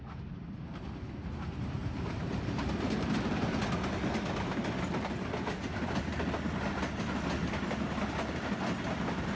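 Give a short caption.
Diesel-hauled passenger train passing close by.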